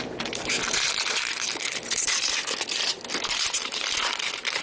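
Foil wrapper of a baseball-card pack crinkling and crackling as it is opened by hand.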